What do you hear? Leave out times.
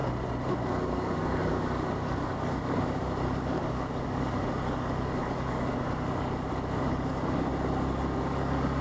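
Honda Cross Cub 110's small single-cylinder four-stroke engine running at a steady riding speed, heard from the rider's head with wind and road noise.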